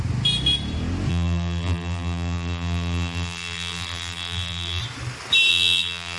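Street traffic: a motor vehicle's engine running low, with a short horn beep soon after the start and a louder half-second horn blast near the end.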